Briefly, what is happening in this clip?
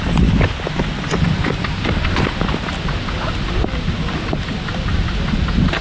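Scattered footsteps and small knocks from the wicketkeeper moving about on a dirt pitch, over a rumble of wind on the helmet-mounted microphone.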